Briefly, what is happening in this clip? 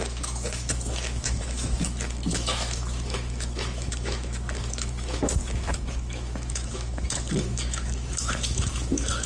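Crisp cooked bacon being bitten and chewed.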